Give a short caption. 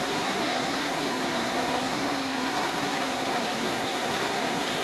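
Helicopter in flight heard from inside the cabin: steady engine and rotor noise, an even rush with a faint steady whine over it.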